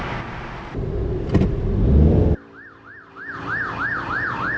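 Road traffic noise with a low rumble that swells and cuts off abruptly about two seconds in. Then an emergency vehicle's siren starts, a fast yelp rising and falling two to three times a second.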